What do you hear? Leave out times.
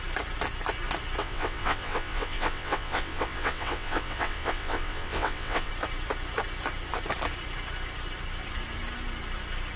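Tarot deck being shuffled by hand.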